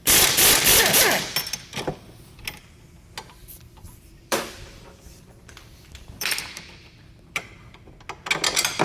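Impact wrench hammering for about a second as it spins out the 16 mm lower mount bolt of a VW Mk4 rear shock. Scattered metallic clicks and knocks follow as the bolt and shock are worked loose.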